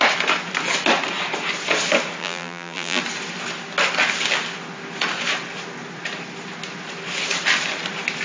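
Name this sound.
packaging rustle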